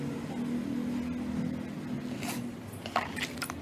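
A steady low background hum, then several short, scratchy brushing sounds of a kabuki makeup brush being worked in the last second and a half.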